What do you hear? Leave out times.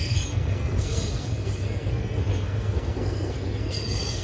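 Double-stack container train's well cars rolling past: a steady low rumble of steel wheels on rail.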